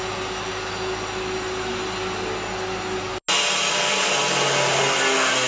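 Handheld angle grinder running against the edge of a sintered stone slab with a steady whine. After a brief dropout about three and a half seconds in, it grinds louder, with its whine shifting in pitch.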